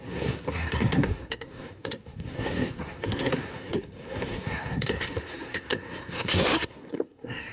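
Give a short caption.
Irregular metallic clicks, clinks and knocks of hand tools and metal parts being worked on a trailer's brake assembly.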